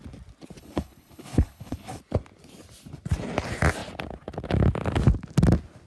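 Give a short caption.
Close handling noise from a phone being moved about: a few sharp knocks and bumps.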